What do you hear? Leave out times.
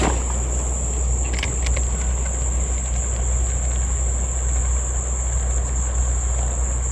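Steady, high-pitched drone of an insect chorus in the streamside woods, with a few faint clicks.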